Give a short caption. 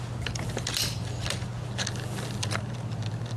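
Shock-corded aluminium poles of a compact Helinox-style folding camp chair clattering and clicking as the sections snap together and into the hub.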